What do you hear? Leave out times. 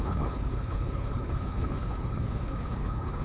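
Kawasaki VN2000 V-twin motorcycle engine running under way at road speed, with a steady engine note and road noise.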